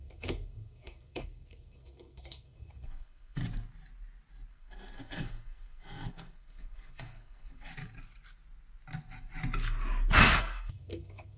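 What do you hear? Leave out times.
Steel chisel cutting in the mortise of a quartersawn beech plane body: a long irregular string of sharp clicks and taps as the edge bites and levers out chips, with scraping paring cuts.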